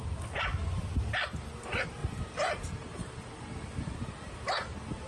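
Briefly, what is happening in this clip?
Shih Tzu puppy barking in short, high yaps, about eleven in scattered clusters, at an unfamiliar new toy it is wary of.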